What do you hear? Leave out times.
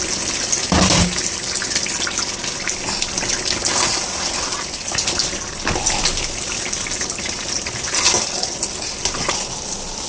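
Palm oil stew bubbling and popping as it simmers in a stainless steel pot.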